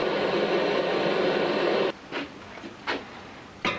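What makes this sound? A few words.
forge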